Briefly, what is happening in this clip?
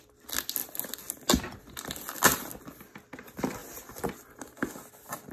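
Packing tape being peeled and torn off a cardboard shipping box, a run of irregular crackling rips with a few sharper, louder tears. The tape pulls up and tears the box's surface as it comes off.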